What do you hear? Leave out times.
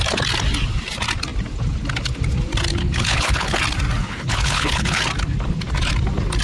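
Small scraper working up and lifting sticky butyl tape sealant: irregular scratchy scraping and crackly ticks over a steady low rumble.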